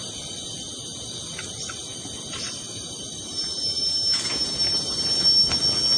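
A steady high insect drone in forest. About four seconds in, a thin, piercing whine comes in and holds, and the sound grows louder with soft rustling and faint ticks.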